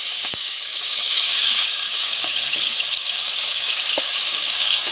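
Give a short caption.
Marinated chicken pieces sizzling steadily in hot oil in a pot as they are added, with a few light clicks.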